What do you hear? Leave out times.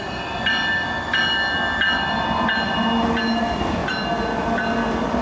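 CSX diesel-hauled freight train approaching and passing, with steady high-pitched wheel-and-rail squeal throughout.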